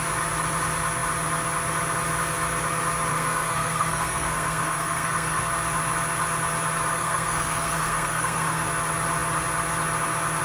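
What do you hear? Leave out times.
Steady electrical hum with faint hiss, unchanging and with no distinct events.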